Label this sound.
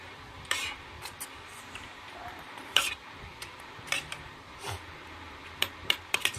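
cutlery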